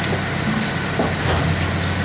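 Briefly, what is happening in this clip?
Travel lift engine running with a steady low hum, with a few sharp wooden knocks as pads and stands are set against the yacht's hull for chocking.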